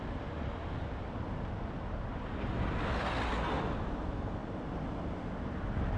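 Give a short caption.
Steady road and wind noise from a car being driven.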